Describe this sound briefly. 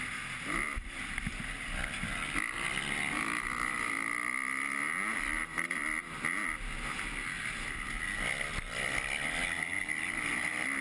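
A 250-class motocross bike's engine heard from on board, revving up and down again and again as the rider accelerates and backs off between the bumps and turns, with wind rushing over the microphone.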